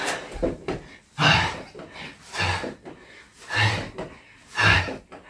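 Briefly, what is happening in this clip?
A man breathing hard from the exertion of burpees with push-ups.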